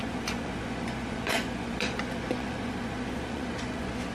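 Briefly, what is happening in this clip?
Stevia powder poured from a pouch into a small plastic container, with a few light plastic clicks and taps from the container, its flip lid and the scoop, over a steady low hum.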